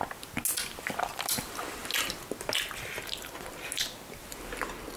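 Close-up mouth sounds of drinking through a straw from a small juice carton: sips and swallows heard as a string of sharp, wet clicks, one every half second to a second.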